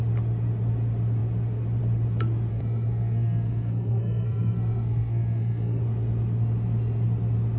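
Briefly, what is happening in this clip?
A steady low hum.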